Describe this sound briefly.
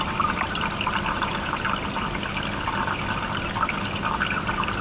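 Small rock water feature trickling and dripping steadily into a shallow basin.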